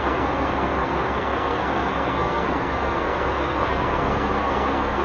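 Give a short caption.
KiHa 40-series diesel railcar running into the platform at low speed.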